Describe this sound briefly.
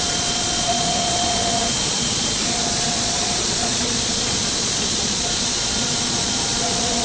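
Five-axis CNC router machining a wooden door panel: a loud, steady hiss of the spindle and cutter in the wood, with short steady whines that come and go as the head moves.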